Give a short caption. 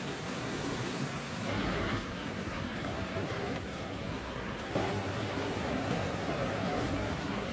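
Heavy rain falling, a steady loud hiss that steps up and down in level a few times.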